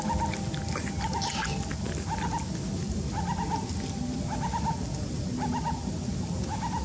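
A bird calling over and over in short notes, over a low steady rumble of outdoor ambience, with a brief rustle about one and a half seconds in.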